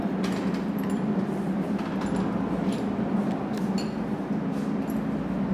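Light metallic clicks and clinks of an open-ended spanner working a nut inside a steel spring vibration isolator hung on a threaded rod, over a steady low hum.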